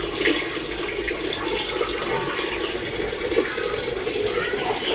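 Steady sound of running or trickling water.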